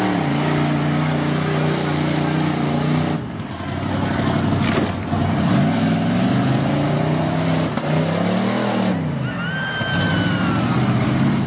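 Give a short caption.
Demolition derby pickup truck engines revving hard, pitch rising and falling repeatedly as the trucks shove into one another.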